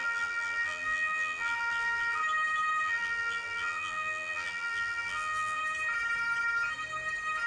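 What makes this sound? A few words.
siren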